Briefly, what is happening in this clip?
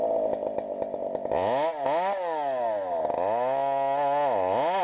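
Husqvarna 372 two-stroke chainsaw cutting, its engine revving up and dropping back again and again.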